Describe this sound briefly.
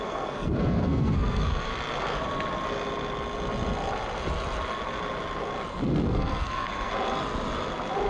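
Sur-Ron X electric dirt bike riding along.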